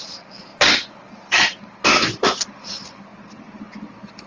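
Hands handling trading cards in clear plastic sleeves and holders: four sharp plastic clicks about half a second to a second apart, with brief crinkly rustling between them.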